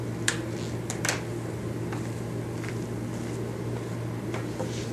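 Room tone: a steady low hum, with a few light clicks in the first second and a half and a couple more near the end.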